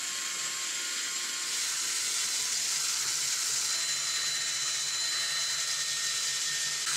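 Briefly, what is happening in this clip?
A brass wire wheel spinning in a handheld drill scrubs rust and grime off cast-iron lathe parts: a steady high scratching over a faint motor whine, its tone shifting each time the wheel is moved or pressed harder.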